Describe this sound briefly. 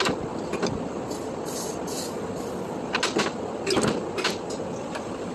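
Metal tools and parts clinking and knocking against an engine being assembled.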